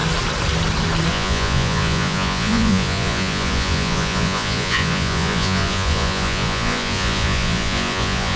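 Pot of curry masala simmering steadily as pieces of raw gilbaka fish are laid into it, with one sharp click about four and a half seconds in.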